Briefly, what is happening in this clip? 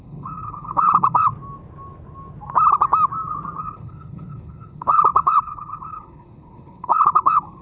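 Zebra dove (perkutut) cooing.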